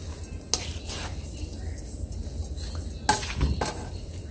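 A spatula scraping and tossing stir-fried bean-thread and rice noodles in a wok, with a few sharper scrapes against the pan, about a second in and again near three and a half seconds, over a faint sizzle.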